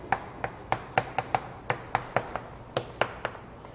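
Chalk writing on a chalkboard: a quick, irregular run of faint, sharp taps and short scratches as each stroke of the characters lands, about four a second.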